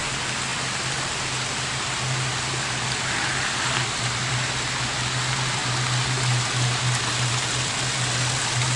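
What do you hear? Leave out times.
Steady rushing of a mountain stream in the gorge below.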